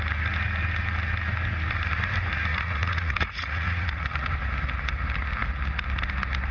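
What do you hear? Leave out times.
Snowmobile engine running steadily while the sled travels over snow, heard from a camera mounted on the machine, its note changing a few times.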